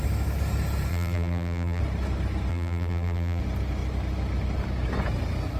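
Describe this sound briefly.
Terberg TKL-M truck-mounted forklift's engine running steadily as the machine is driven.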